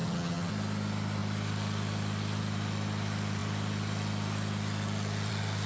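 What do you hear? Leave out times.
Tractor engine running steadily under load, driving a grinder-mixer as it grinds shelled corn: a steady low hum with the rushing hiss of the grinding on top.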